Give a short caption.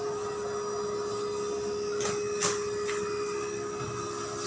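A steady machine or electrical hum with a constant tone, with a few short clicks and taps.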